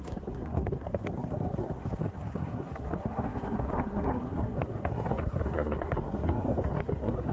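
Strong wind blowing across the microphone: a loud, uneven rush of noise that rises and falls in gusts.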